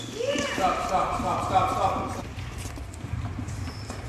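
High-pitched children's voices calling out in a reverberant gymnasium, over scattered taps and thuds of footsteps and a soccer ball on the hardwood floor.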